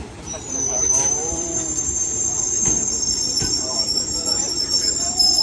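A Fujikyuko train pulls into the platform with a low running rumble. A high-pitched brake squeal sets in about half a second in and dies away near the end as the train comes to a stop.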